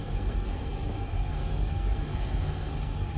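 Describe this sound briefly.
Aquarium air pump running and a sponge filter bubbling in the water: a steady hum with a low rumble and constant bubbling.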